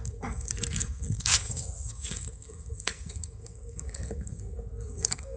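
A plastic toy spring being handled: its coils give faint, scattered clicks and rustles.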